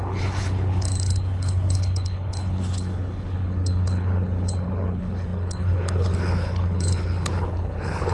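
A steady low rumble, with scattered light clicks and ticks from handling a spinning rod and reel while a large ray pulls on the line.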